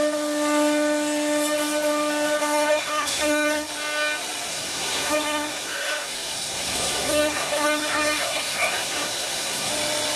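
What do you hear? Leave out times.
Chinese-made CNC wood router spindle whining at a steady pitch while its bit carves a profile into a wooden panel.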